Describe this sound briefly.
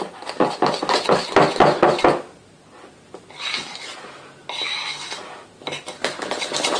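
A metal utensil stirring thick buttercream icing in a ceramic bowl, clinking and scraping against the bowl's sides in repeated bursts.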